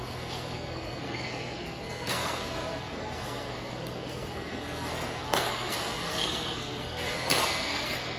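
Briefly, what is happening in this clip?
Badminton rally.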